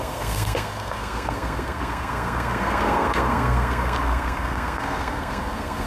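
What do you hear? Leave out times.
Light handling noise at a workbench while an external display cable is hooked up to a laptop.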